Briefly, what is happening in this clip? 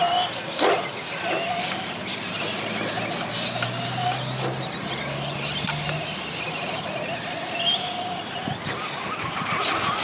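Electric motor of a Traxxas Slash RC short-course truck whining as it laps a dirt track, the pitch rising and falling with the throttle, with occasional sharp knocks.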